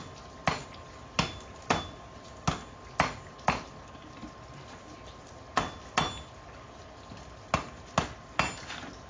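Hand hammer striking a hot railroad spike on a steel anvil to knock off about half an inch of its end. About a dozen sharp blows with a short ring, in uneven bursts with a pause about midway.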